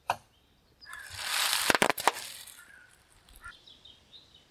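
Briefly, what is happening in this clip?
Car tyre rolling over and crushing a plastic-wrapped packet.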